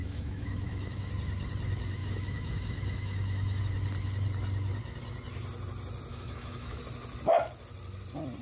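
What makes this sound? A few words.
dog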